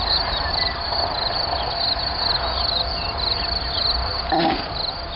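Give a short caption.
Crickets chirping steadily in quick, high, repeated chirps.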